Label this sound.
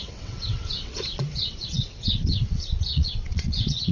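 bird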